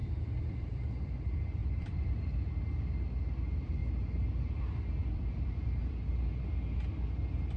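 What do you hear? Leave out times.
Steady low rumble of a Tokaido Shinkansen train running, heard from inside the passenger cabin.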